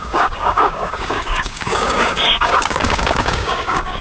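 A hunting dog panting hard in short, repeated breaths, worked up after a retrieve. A louder rush of noise comes in at the very end.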